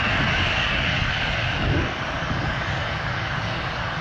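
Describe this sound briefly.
Airbus A320 jet engines running as the airliner taxis past: a steady jet whine over a low rumble.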